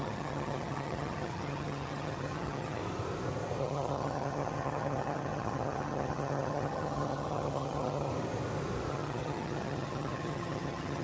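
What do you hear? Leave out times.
Car cabin noise while driving: steady engine and road noise. The engine hum fades as the car slows to a stop at a traffic light and idles.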